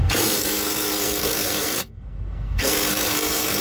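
Cordless drill driving a 10 mm socket on a long extension, run in two bursts of steady motor whir, the first about a second and a half, the second about a second, with a short pause between. The bolt does not loosen; the mechanic wonders whether the drill's battery is weak or the bolt is simply very tight.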